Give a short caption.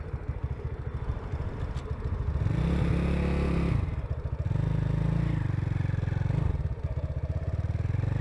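Honda C90 step-through motorcycle's small single-cylinder engine, heard from the rider's seat.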